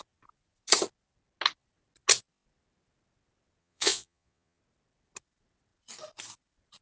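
Short, dry scratching sounds on paper, in about seven separate strokes spaced roughly a second apart and a few close together near the end.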